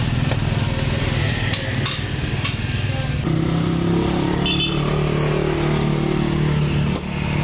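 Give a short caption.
Small motorcycle engine running steadily at idle.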